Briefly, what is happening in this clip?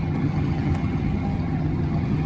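Boeing 767-300ER jet engines running at high power during the climb just after liftoff, heard from inside the cabin: a steady rumble with several steady tones over it.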